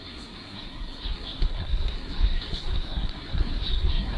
怡園, 塘岐村 - Next to the park
Next to the park, Traffic Sound, Construction, Birds singing
福建省, Mainland - Taiwan Border, 15 October 2014, 14:44